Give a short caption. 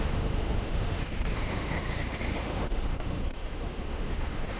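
Go-kart engine running hard at racing speed, heard from the kart itself, with heavy rumble and wind buffeting on the microphone.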